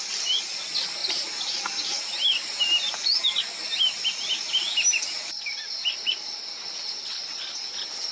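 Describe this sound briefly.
Many short, high bird chirps in several quick runs, over a steady high-pitched insect drone in the forest background.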